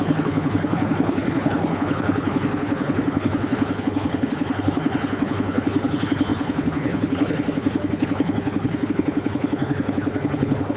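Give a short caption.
Belt-driven 3 HP double-piston air compressor, powered by a 2 HP single-phase Crompton electric motor, running steadily with a fast, even pulsing chug.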